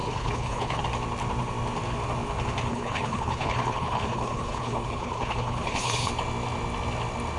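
A 2021 Carrier heat pump's outdoor unit humming steadily while it runs a defrost cycle, melting the ice off its coil. A short hiss comes about five and a half seconds in.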